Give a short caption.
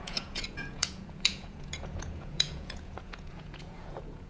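Close-up eating sounds: a mouthful of crisp toasted bread being chewed, with a spoon clinking and scraping in the bowl of stew.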